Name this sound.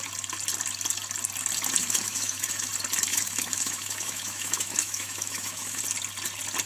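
fountain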